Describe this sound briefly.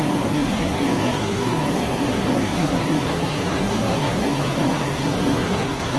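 Steady low cabin noise of an airliner in flight, the engine and airflow noise heard from inside the passenger cabin, unchanging in level.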